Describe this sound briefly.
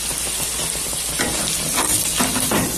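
Pastéis frying in hot oil in a metal frying pan: a steady high sizzle with frequent sharp pops and crackles. A metal spatula now and then scrapes and knocks the pan as the pastries are turned and lifted.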